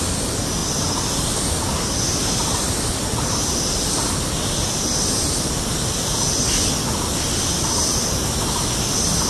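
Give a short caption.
Mountain forest insects keep up a steady, high-pitched, pulsing chorus.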